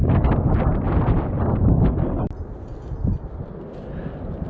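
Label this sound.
wind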